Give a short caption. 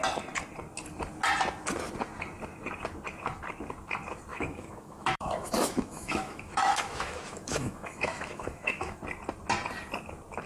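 A metal spoon clinking and scraping against a stainless steel compartment meal tray, with chewing in between.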